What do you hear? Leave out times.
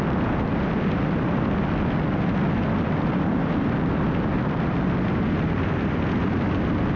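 A light aircraft's piston engine and propeller running steadily under heavy rushing airflow, during an approach with the flaps out.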